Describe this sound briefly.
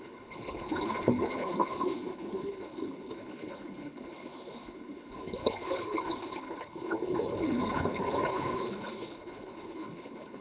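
A scuba diver breathing through a regulator underwater.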